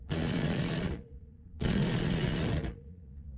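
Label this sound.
impact driver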